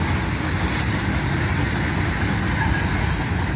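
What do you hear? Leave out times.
Union Pacific manifest freight train's cars rolling past: a steady loud rumble and clatter of steel wheels on rail, with occasional sharp clicks.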